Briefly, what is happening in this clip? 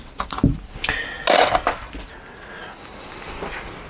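Handling noise from dismantling a Stromberg 175CD carburettor on a workbench: scattered clicks and knocks of small metal parts and tools.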